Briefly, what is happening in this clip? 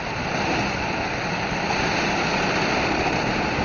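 Racing kart four-stroke engines running at speed in a close pack, under a steady rush of wind on the onboard microphone.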